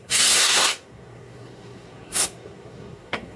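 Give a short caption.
Canned compressed-air duster blown through its straw nozzle into a desktop PC case: a run of quick hissing puffs.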